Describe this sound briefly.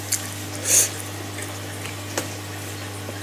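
A handful of light clicks and taps of wooden chopsticks against a plastic food tray over a steady low hum.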